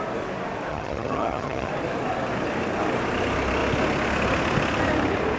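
Street sound: passers-by talking, with a motor vehicle's engine getting louder over the second half as it comes close.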